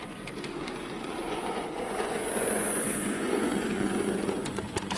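Dapol LSWR B4 model tank locomotive running along the track: a steady whir of its motor and wheels that grows louder as it runs close by, with a few clicks near the end. It runs smoothly, with no grinding or stuttering.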